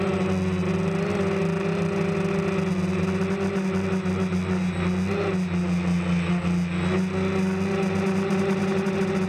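DJI Phantom quadcopter's motors and propellers whirring, a loud steady hum picked up by the camera on the drone itself. The pitch wavers briefly about halfway through as the motors change speed.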